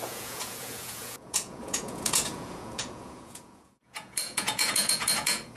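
Small metal clicks and clinks from a hand-forged iron latch being handled: a few scattered clicks, then after a short gap a quick run of sharp clicks.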